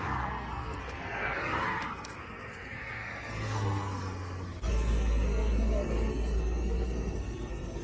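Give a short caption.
Road traffic ambience: vehicles passing several times, each swelling and fading.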